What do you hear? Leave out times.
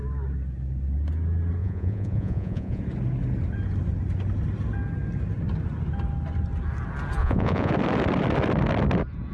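A cow bellowing in distress while a grizzly bear attacks it.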